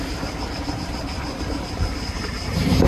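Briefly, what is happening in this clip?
Steady high-pitched insect chirring in the background.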